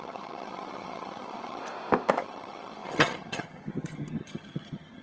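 Gas torch flame of a Giraud annealer hissing steadily while annealing .223 brass cases. Sharp metallic clinks about one and a half and two and a half seconds in, then a run of short, duller clinks of annealed brass cases dropping onto each other in a cardboard box.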